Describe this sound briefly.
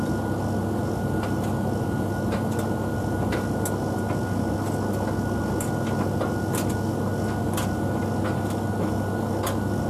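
Tumble dryer running a drying programme: a steady motor and fan hum with a thin steady high tone, and scattered light ticks as the clothes tumble in the drum.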